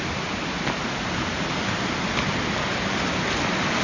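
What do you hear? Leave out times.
Running water: a small waterfall spilling down a mossy rock face and a woodland stream, a steady rushing that steps up and down in level several times.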